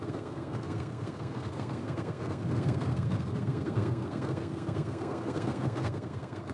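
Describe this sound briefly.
Fishing boat's engine running steadily, a low rumble with wind noise over it.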